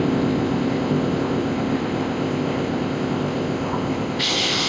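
Steady roar of an airliner cabin on descent: engine and airflow noise at an even level, with a short hiss about four seconds in.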